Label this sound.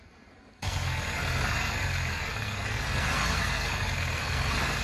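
bus engine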